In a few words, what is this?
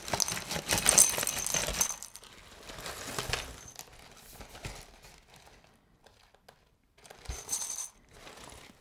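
cereal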